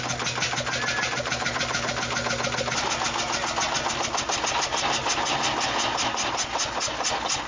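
Engine running with a fast, even knocking beat, about ten knocks a second. A steady low hum underneath stops about three seconds in.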